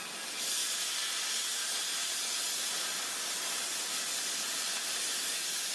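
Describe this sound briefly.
Oxy-fuel cutting torch with an imitation cutting tip hissing steadily while held on a steel plate, its tip ground into the molten metal.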